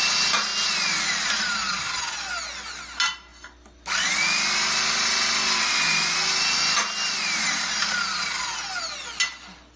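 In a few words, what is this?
hydraulic punch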